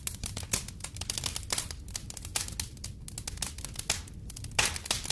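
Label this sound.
bonfire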